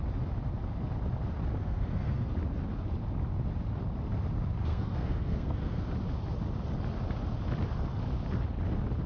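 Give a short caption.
Steady low road and wind noise from a car driving along a paved highway.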